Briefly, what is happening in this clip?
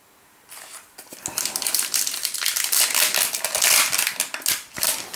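A trading-card pack's foil wrapper crinkling and tearing as it is ripped open. A few light handling clicks come first.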